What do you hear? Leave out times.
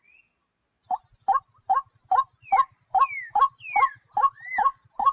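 White-breasted waterhen calling.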